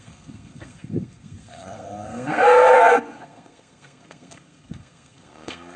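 Charolais cow mooing once, loud, about one and a half seconds in and lasting about a second and a half, with a few faint knocks around it.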